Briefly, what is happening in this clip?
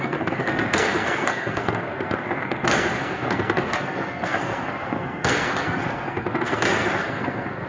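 New Year's Eve fireworks going off all around: rockets and firecrackers banging and crackling without pause, the bangs overlapping densely, with a few whistling rockets gliding in pitch among them.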